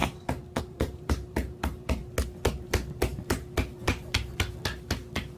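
Caique parrot tapping its feet across a wooden floor, a regular patter of sharp taps about four a second, over a faint steady hum.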